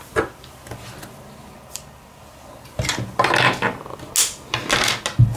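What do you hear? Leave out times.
Plastic K'nex pieces being handled on a wooden floor.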